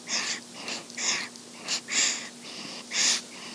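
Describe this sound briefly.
Sleeping newborn baby breathing softly with a pacifier in her mouth.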